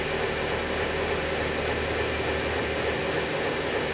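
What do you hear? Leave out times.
Large low-noise railway wind tunnel running: a steady rush of air with a low hum and a constant mid-pitched tone from the tunnel's fan and airflow, holding an even level.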